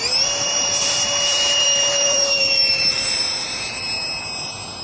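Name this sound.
ducted fan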